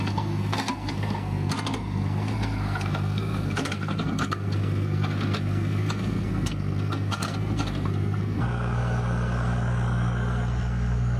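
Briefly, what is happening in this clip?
Yanmar mini excavator's diesel engine running steadily, with repeated sharp clanks and knocks from the working machine.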